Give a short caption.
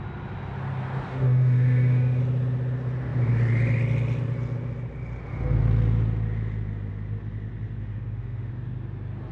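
Several high-performance cars driving past one after another, engines running and revving, their pitch stepping and gliding as they accelerate and shift.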